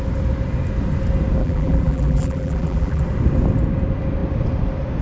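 Steady low rumble with a constant hum from the motorized kayak's motor running, and a few faint handling clicks about two seconds in.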